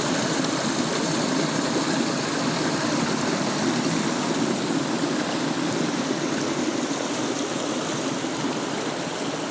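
Mountain stream rushing steadily over rocks: an even, unbroken rush of water.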